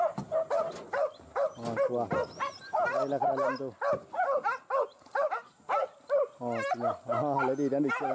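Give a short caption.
Hunting dogs held back on the leash yelping and whining in a rapid, excited stream of high calls, with a few lower, longer calls among them.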